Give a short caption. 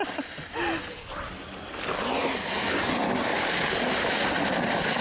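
Electric dirt bikes, Sur Ron and Talaria Sting, drifting in loose dirt: tyres spin and spray dirt, and wind rushes over the microphone.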